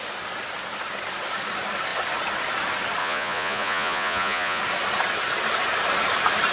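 A small rocky stream runs over stones and a little cascade, a steady rush of water. It grows gradually louder.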